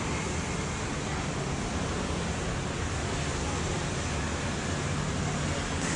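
Steady noise of heavy city traffic, cars and motorbikes passing on a multi-lane road below.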